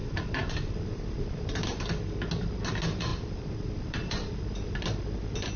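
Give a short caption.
A chrome wire basket clicking and clinking against the metal upright of a pull-out bottle rack as it is fitted and hooked on: a handful of sharp, irregular metal clicks.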